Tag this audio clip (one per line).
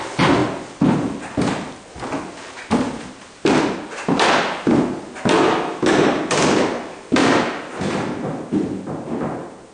stairs
wood
steps
creaking
staircase
stair
footsteps
wooden